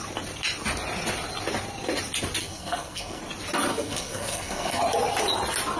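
Close-miked eating sounds from hand-eating rice and curry: chewing, mouth and finger clicks, with a sharp click about half a second in and a louder one about three and a half seconds in.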